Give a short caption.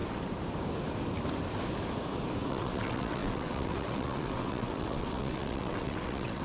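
Ocean surf breaking and washing up a beach, with wind on the microphone.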